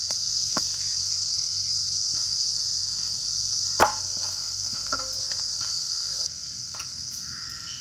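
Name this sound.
insects, cleaver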